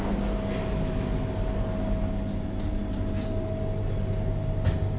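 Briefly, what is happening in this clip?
Thyssen inclined elevator running.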